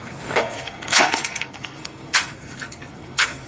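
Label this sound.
pistol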